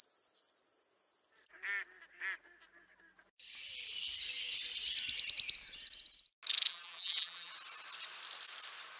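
Songbirds singing in a run of separate snatches. First come quick, high falling notes, then two lower calls. A fast trill follows, growing louder for about three seconds before it stops suddenly. After that come short high whistles over a faint steady hiss.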